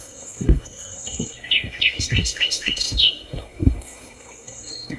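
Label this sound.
bird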